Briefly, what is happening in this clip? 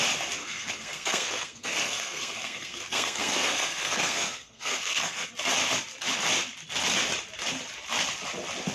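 Rustling and crinkling of packaging being handled by hand: a paper courier mailer opened and a clear plastic bag holding fabric.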